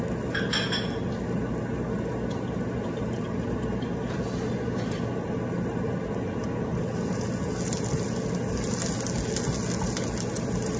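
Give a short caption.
Chopped garlic sizzling in oil in a ceramic-coated frying pan while a wooden spatula stirs and scrapes it.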